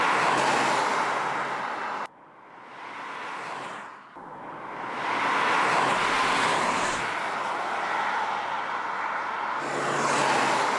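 2018 Opel Insignia GSI driving past on the road, a rush of tyre and engine noise swelling and fading over several passes. The sound cuts off suddenly a little over one and a half seconds in, then builds again.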